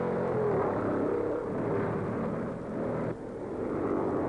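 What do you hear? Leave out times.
A field of 500cc Formula 3 racing cars, Coopers among them, racing past together, their single-cylinder engines running hard at high revs.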